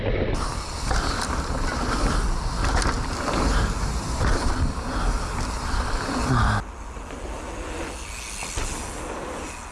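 Mountain bike riding fast on a dry dirt trail, recorded on an action camera: rushing wind on the microphone and tyres on dirt, with frequent sharp knocks and rattles from the bike over jumps. About six and a half seconds in, it cuts abruptly to a quieter, steadier rush.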